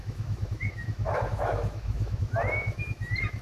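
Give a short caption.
Young cockatiel mimicking sounds: short harsh bark-like calls in irregular bunches, mixed with brief whistled chirps and little up-and-down glides. A steady low hum runs underneath.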